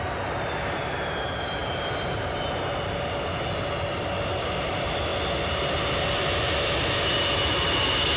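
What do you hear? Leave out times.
Jet engines of an Antonov An-225 Mriya, its six Ivchenko-Progress D-18T turbofans, running.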